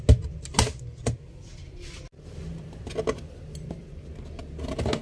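Sharp plastic clicks as a metal pick pries along the top edge of an HP EliteBook 8470p keyboard, popping its retaining latches free: three clicks in the first second and a half, then a few fainter ones later.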